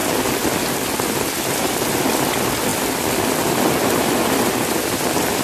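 Heavy tropical rain falling steadily, with drops drumming on an umbrella held overhead and splashing on the wet ground.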